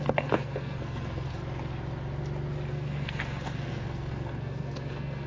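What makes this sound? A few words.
SUV engine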